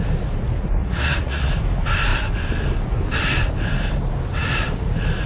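A man panting hard in ragged gasps, each breath a quick in-and-out pair, roughly once a second, over a loud steady low rumble.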